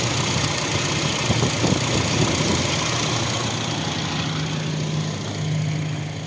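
Toyota Kijang's 1.5-litre four-cylinder petrol engine (Toyota 5K) idling steadily with the bonnet open, running smoothly. It grows a little quieter near the end.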